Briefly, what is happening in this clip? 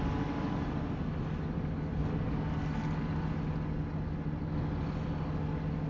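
JCB Fastrac 4220's 6.6-litre six-cylinder diesel engine running steadily, with a whine above the engine note.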